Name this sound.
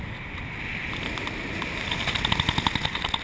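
wind noise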